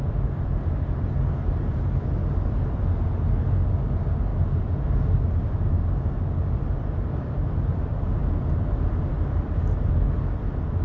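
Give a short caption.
Steady low rumble of a car in motion, heard from inside the cabin.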